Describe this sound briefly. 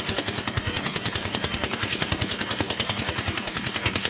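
Motorboat engine running steadily with a rapid, even beat.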